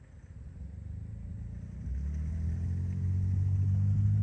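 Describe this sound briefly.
A motor vehicle driving past.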